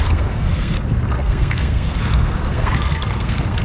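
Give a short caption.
Steady low rumble of wind buffeting an action camera's microphone, with faint water lapping on rocks.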